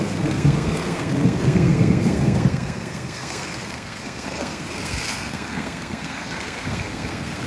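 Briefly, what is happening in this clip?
Floodwater of a river in spate rushing and lapping over the edge of a road, with wind buffeting the microphone.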